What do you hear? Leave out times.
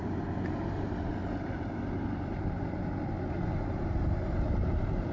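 Farm tractor engine running steadily at a distance while it works a rotavator through a flooded rice paddy.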